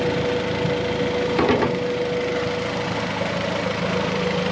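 Turbocharged G23 VTEC four-cylinder engine idling steadily at normal operating temperature, with a thin steady whine over the idle that fades about halfway through. The idle holds without stalling, the idle air control valve compensating.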